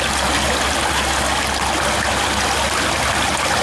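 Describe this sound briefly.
Steady running, trickling water of a backyard pond.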